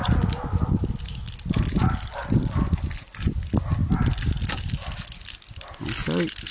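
Dry birch bark strips crackling and rustling as they are handled and threaded through the woven loops of a bark sheath, in many small irregular clicks. Near the end a drawn-out voiced 'uh' is heard.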